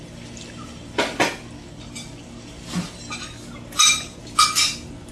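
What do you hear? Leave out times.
A few separate clinks and clatters of dishes and cutlery.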